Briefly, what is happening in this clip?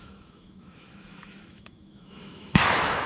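Several 12-gauge shotguns fired in quick succession at a passing dove.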